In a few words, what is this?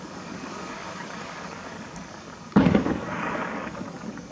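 fireworks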